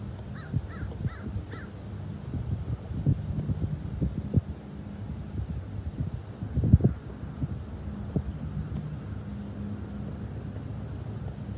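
Soft, irregular thuds of a soccer ball being dribbled with short touches on grass, the loudest about six and a half seconds in, over a low steady hum. A bird gives four short calls near the start.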